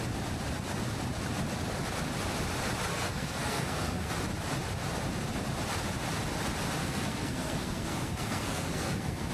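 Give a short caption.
Steady wind and tyre noise of a car travelling along the highway, a low, even rush that does not change.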